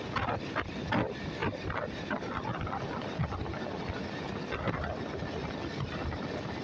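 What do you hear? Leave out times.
Wind buffeting the microphone over the steady running and road noise of a moving vehicle, with gusty rumbles throughout.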